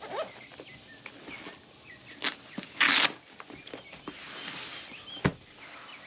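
A folding fabric-covered portable solar panel being handled and unfolded: rustling and light knocks, a short loud ripping sound about three seconds in, and a sharp knock about five and a half seconds in.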